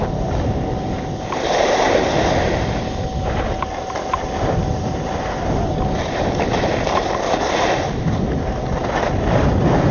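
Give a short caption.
Wind rushing over an action camera's microphone and skis hissing over groomed snow during a downhill run on a piste.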